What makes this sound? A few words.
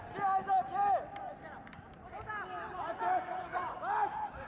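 shouting voices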